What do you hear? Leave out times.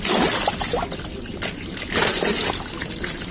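Shallow pond water splashing and trickling in an irregular patter as hands scoop small fish out of a gathered seine net and drop them into plastic basins, with a few louder splashes.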